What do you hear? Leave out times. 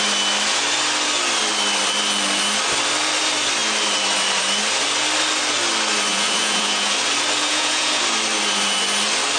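Vacuum cleaner running steadily.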